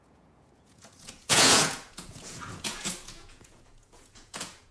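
Packing tape being torn off a roll in rasping rips while cardboard moving boxes are sealed. One long, loud rip comes about a second in, and shorter rips and box handling follow.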